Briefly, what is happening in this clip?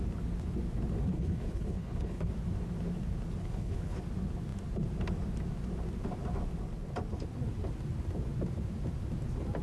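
A 583-series electric sleeper train running, heard inside the car above a motor car's bogie: a steady low rumble of wheels and running gear.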